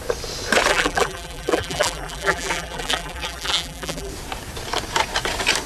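Cardboard tablet box being handled and opened by hand: scattered scrapes, clicks and rustles of the packaging with no steady rhythm.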